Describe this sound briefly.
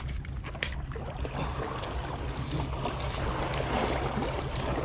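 Outdoor wind buffeting the microphone over a steady low rumble, with a few sharp clicks and knocks.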